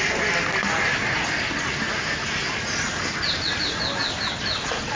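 A bird calling, faint: a quick run of about eight short, high, falling notes lasting just over a second, over quiet pond-side ambience. A single soft knock comes about a second in.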